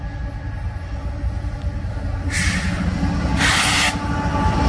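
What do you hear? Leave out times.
Freight train with diesel locomotives, the rumble growing steadily louder as it approaches.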